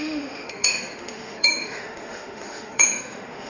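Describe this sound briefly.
Metal forks and spoons clinking against ceramic bowls during hurried eating: several sharp, ringing clinks at irregular intervals, about four of them loud.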